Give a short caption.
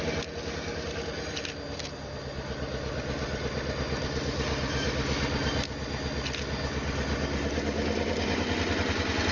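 Western Pacific 918-D, an EMD F7A diesel locomotive, running as it rolls slowly up. Its engine drone grows gradually louder as it approaches, over a steady hiss of steam from a standing steam locomotive alongside.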